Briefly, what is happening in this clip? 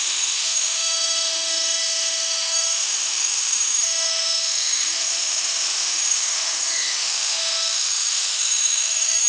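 Festool OF 2000 E/1 plunge router running at speed while cutting a disc from plywood on a circle-cutting jig: a steady high whine from the motor over the hiss of the bit in the wood.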